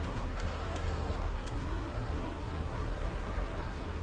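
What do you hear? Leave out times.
Steady airflow and engine noise on the flight deck of a Boeing 737-800 climbing out after takeoff, with a constant deep rumble underneath.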